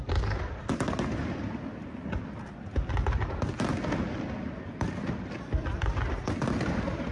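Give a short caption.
Aerial fireworks display: shells bursting in sharp booms and reports.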